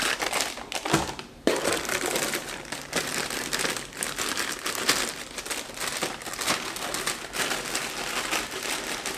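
Clear plastic packaging bags crinkling and rustling as they are handled and opened to pull out hoses. There is a brief lull about one and a half seconds in, and the crinkling stops shortly before the end.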